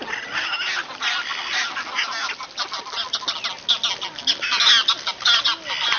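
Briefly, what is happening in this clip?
Waterfowl calling at close range.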